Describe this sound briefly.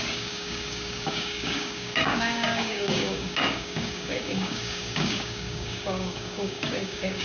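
Pork and red pepper stir-frying in a skillet: a steady sizzle with irregular clacks and scrapes as a plastic slotted spatula tosses the food against the pan.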